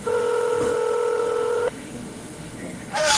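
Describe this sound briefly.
Desk telephone being dialled: a few sharp keypad clicks.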